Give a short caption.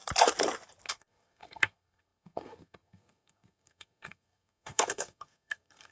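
Mint-green clay slime being poured, squished and stretched by hand.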